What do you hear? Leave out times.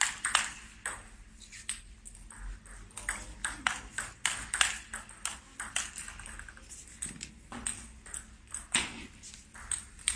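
Table tennis ball clicking off the rubbers and bouncing on the table in quick rallies, many sharp clicks in irregular runs.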